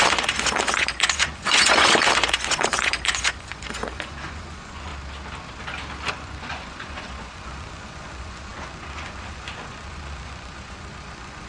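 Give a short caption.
Plastic Lego Duplo bricks scraping and clattering as a toy loader-dump truck is pushed into them and its dump bed tipped.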